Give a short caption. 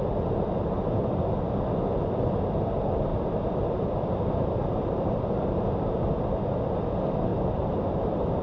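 Waterfall: a steady, low rush of falling water that keeps an even level throughout.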